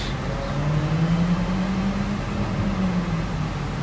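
Honda Civic's engine idling while stopped in traffic, heard from inside the cabin: a steady low hum that rises slightly in pitch about a second in and eases back near the end.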